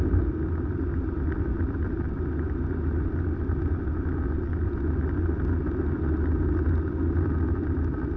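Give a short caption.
Airbus A320 cabin noise at a window seat during takeoff and climb: the jet engines' steady low drone mixed with rushing air.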